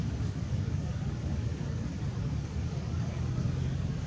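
Steady low rumbling background noise with no clear pitch and no distinct events.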